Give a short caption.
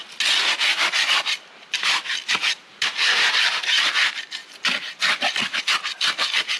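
A hand trowel scraping and pushing gritty concrete mix into the gaps under stacked creek rocks.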